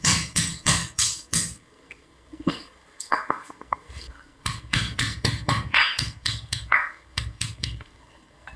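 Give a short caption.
Stone pestle pounding turmeric and spice-paste ingredients in a granite mortar.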